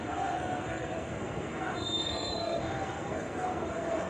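A referee's whistle gives one steady, high-pitched blast of about a second, starting about halfway through, over the steady murmur of a gym crowd.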